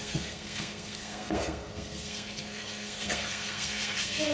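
Butter and flour sizzling in a nonstick frying pan, stirred and scraped with a silicone spatula as the roux toasts. A single sharp click comes about one and a half seconds in.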